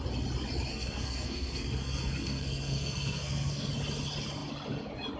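Car driving, heard from inside the cabin: steady engine and road rumble, with a low hum that holds for a few seconds and stops near the end.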